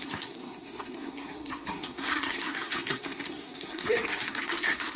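A whisk stirring beef broth in a glass bowl: the liquid slops and swishes, with small clicks of the whisk against the glass. A brief louder knock about four seconds in.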